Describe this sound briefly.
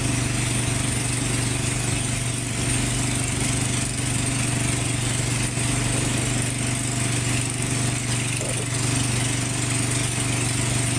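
Small boat's engine running steadily at a constant speed, a low even drone with no change in pitch.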